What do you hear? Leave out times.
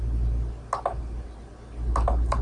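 Sharp clicks of a laptop's touchpad buttons.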